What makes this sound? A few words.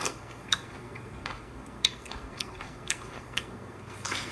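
chewing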